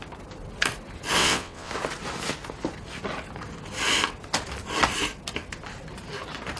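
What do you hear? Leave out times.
Thread being drawn tight through leather as a shoe is hand-stitched with an awl.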